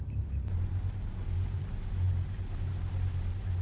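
Steady low rumble with a hiss aboard a catamaran under way. About a second in, the sound shifts to a fuller, brighter hiss.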